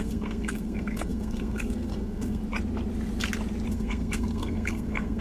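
Close-up mouth sounds of a man chewing a mouthful of sub sandwich: irregular wet clicks and smacks over a steady low hum.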